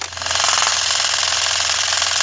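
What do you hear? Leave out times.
Airsoft electric rifle firing on full auto.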